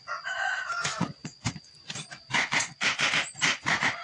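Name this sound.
electric drill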